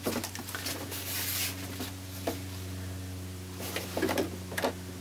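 Baby Lock Jubilant sewing machine running steadily as it stitches binding onto a quilt, a constant low hum, with scattered soft rustles and taps as the quilt fabric is fed under the foot.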